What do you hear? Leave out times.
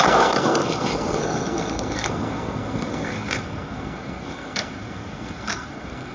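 Skateboard wheels rolling on concrete, with sharp clacks of the board hitting the ground.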